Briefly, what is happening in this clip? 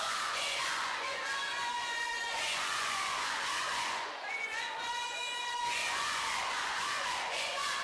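Children's kapa haka group shouting a haka chant loudly in unison.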